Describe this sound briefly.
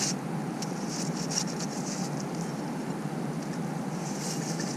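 A metal pipe scrapes gritty wet concrete in short hissy strokes as it is drawn along to screed the surface level.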